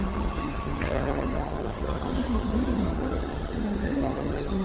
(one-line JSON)
{"title": "cologne, kalk, new construction store - cologne, kalk, new construction store, advertisments", "date": "2010-06-18 19:41:00", "description": "on screen advertisments inside a big store for construction material\nsoundmap nrw - social ambiences and topographic field recordings", "latitude": "50.94", "longitude": "7.00", "altitude": "43", "timezone": "Europe/Berlin"}